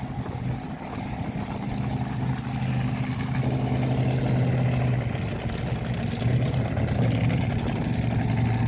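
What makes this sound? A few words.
car engine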